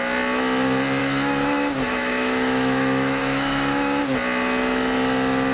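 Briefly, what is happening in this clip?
BMW M3 E30 rally car's four-cylinder S14 engine under hard acceleration, its note climbing and dropping back at each quick upshift.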